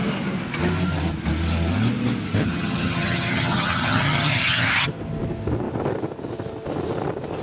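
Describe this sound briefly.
Hino Dakar rally truck's diesel engine running hard as the truck drives past, its pitch dropping and climbing again with gear changes and throttle. Tyre and wind hiss run under the engine.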